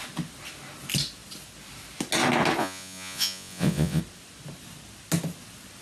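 Plastic tube of acrylic paint being picked up and handled over a table: a few light clicks and knocks, with a longer rustling scrape about two seconds in that is the loudest sound.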